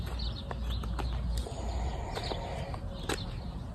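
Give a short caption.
Blade cuts into a birch spoon blank being roughed out.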